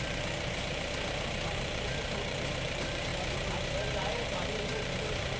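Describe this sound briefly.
A vehicle engine idling steadily, with people's voices in the background.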